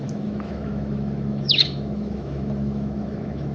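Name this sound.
bird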